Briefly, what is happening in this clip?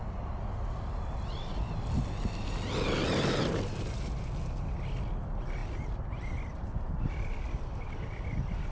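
Losi Hammer Rey RC rock racer, on a 3S battery.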